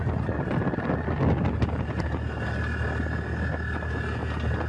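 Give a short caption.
Vehicle engine and road noise heard from riding on the back of the vehicle over a rough dirt road, with a steady high whine, scattered knocks and wind on the microphone.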